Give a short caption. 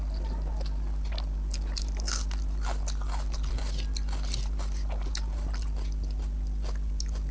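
A person eating a rice meal close to the microphone: scattered wet mouth clicks and smacks of chewing, with a few sharper crunches, over a steady low hum.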